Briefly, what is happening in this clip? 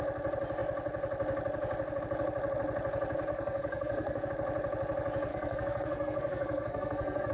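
Suzuki GD110HU motorcycle's single-cylinder four-stroke engine idling steadily, with a fast even firing beat under a steady whine.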